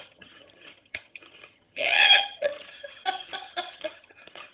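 A woman laughing: a loud high-pitched burst about two seconds in, then a run of short laughs. A crisp packet crinkles as it is handled.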